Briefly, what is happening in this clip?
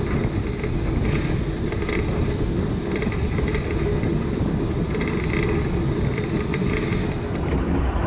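A narrow-gauge steam train running along the track, heard from on the locomotive: a steady rumble of wheels and running gear with a faint regular beat.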